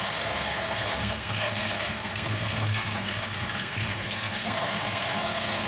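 Water running from a tap into a basin, splashing harder in two spells, at the start and again about four and a half seconds in.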